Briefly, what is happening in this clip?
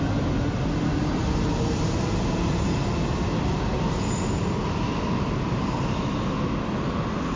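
A metro train pulling out of an underground station. Its electric traction motors whine in several rising tones as it gathers speed, over a steady rumble of wheels on rail that swells as the carriages pass.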